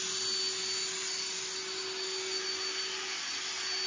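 AccTek AKG1212 CNC router spindle running at speed: a steady high whine over an even rushing hiss.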